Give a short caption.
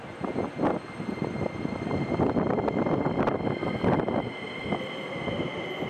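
Keikyu 2100 series electric train accelerating away from the platform: wheels clacking over rail joints and running noise as the cars pass, under the steady high whine of its Toyo IGBT-VVVF inverter.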